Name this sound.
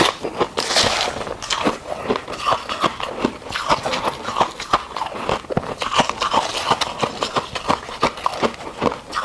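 ice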